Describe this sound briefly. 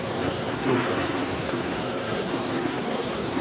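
Shallow river rushing over rocks as a steady, even rush of water.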